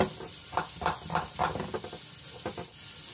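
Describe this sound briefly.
A knife chopping red onion on a plastic cutting board: a quick, uneven run of sharp taps.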